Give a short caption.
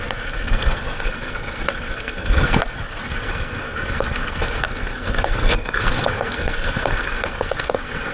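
Electric mountain bike rolling fast down a rough gravel lane.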